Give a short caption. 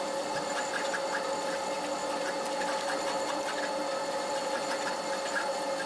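Steady multi-tone hum of the ferry's machinery, with a dense run of small rattles and creaks from the interior fittings as the ship rolls in a swell.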